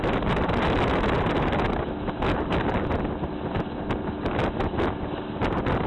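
Heavy wind buffeting the microphone on a fast-moving motorboat, over the boat's motor and rushing water. The buffeting eases slightly about one and a half seconds in.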